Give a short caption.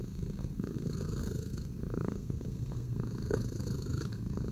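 Tabby cat purring steadily and close up while kneading a fleece bed.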